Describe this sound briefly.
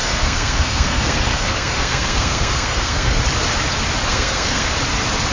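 Steady rain hissing.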